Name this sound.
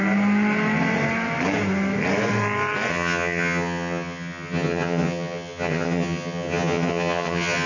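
race car engine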